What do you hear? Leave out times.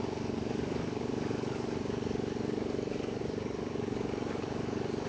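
Castle Garden ride-on lawn mower's engine running steadily as the mower drives along.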